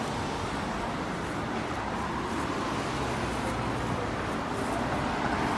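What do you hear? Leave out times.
Street traffic.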